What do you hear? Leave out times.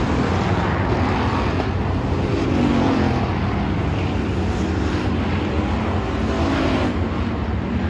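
A field of hobby stock race cars running laps on a dirt oval, their engines loud and continuous.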